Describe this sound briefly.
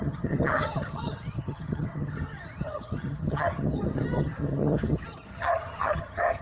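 A dog barking over and over in short, high yips while it runs an agility course.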